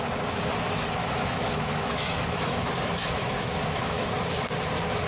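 Electric motor and pump of a motorized lubrication unit running with a steady mechanical hum.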